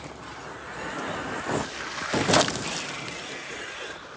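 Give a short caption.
Large brushless electric RC monster trucks driving on a loose dirt track.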